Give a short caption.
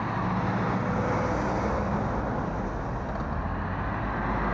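Road traffic: lorries and cars passing, their diesel engines swelling and fading one after another.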